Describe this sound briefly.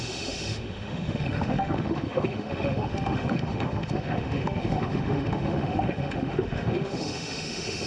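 Scuba diver breathing through a regulator underwater.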